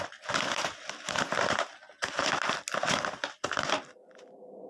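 Dry leaves crunching and crinkling in a run of irregular bursts, like footsteps through fallen leaves. About a second before the end a low rumbling swell begins to rise.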